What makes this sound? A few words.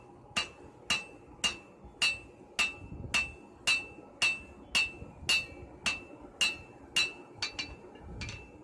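blacksmith hammer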